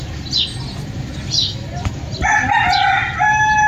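A rooster crows once, starting about two and a half seconds in: a loud call that ends on a long, steady held note. Before it, a small bird gives short falling chirps about once a second.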